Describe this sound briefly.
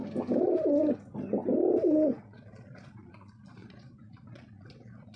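Domestic pigeons cooing.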